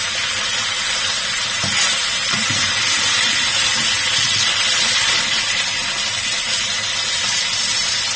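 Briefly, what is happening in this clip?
Salmon belly pieces sizzling steadily in the fat they have rendered out in a frying pan, a sign they are cooking through. A slotted spatula knocks and scrapes against the pan a few times.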